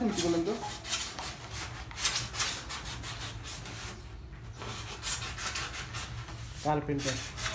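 Quick repeated scratchy rubbing strokes on a white polystyrene foam ('cork') sheet as it is cut and worked by hand along the pencil lines.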